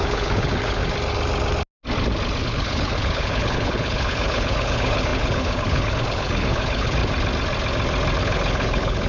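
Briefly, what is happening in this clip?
1970 Ford 3000's 2.9-litre three-cylinder diesel engine running steadily while the tractor pulls a two-furrow mounted plough.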